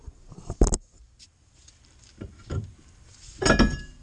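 Front brake rotor being worked off the wheel hub and its studs: a sharp knock, a couple of light knocks, then a loud metallic clank near the end with a short ring after it.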